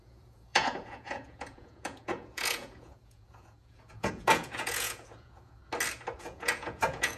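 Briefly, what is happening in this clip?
Hand tools and steel bolts clicking and clinking against a truck's transmission crossmember as its loosely fitted bolts are undone, in irregular bursts.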